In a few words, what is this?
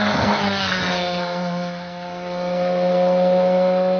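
rally car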